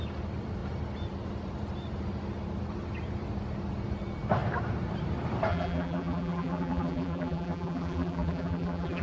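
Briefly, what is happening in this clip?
Scattered short bird calls and peeps over a steady low background hum.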